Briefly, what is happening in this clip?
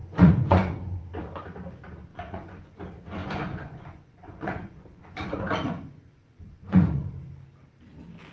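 Handling noise at a workbench: a single sharp click.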